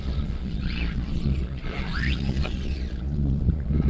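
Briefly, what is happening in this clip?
Wind buffeting the microphone of a camera mounted on a fishing kayak, a steady low rumble.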